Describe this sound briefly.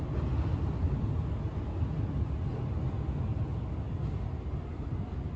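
Running noise of a Linimo 100-series HSST maglev car cruising between stations.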